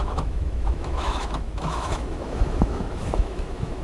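Rustling of leather welding gloves and apron as the welder handles the electrode holder and its cables, in a few short swishes, then light clicks and knocks near the end.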